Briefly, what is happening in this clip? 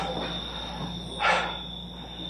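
A man breathing hard.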